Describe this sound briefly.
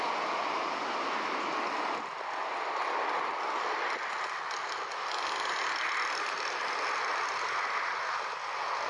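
Airbus A380's Rolls-Royce Trent 900 jet engines at taxi power.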